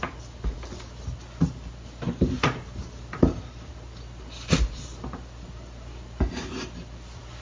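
Kitchen knife cutting the hard tips off garlic sprout stalks on a plastic cutting board: about a dozen irregular knocks as the blade goes through the stems and hits the board, with some rubbing of the stalks being handled, over a steady low hum.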